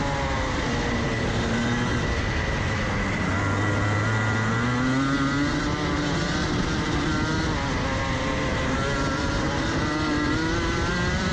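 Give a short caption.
Rotax Max Evo 125cc single-cylinder two-stroke kart engine at racing speed. Its pitch climbs on each straight and drops back as the kart slows for corners, several times over.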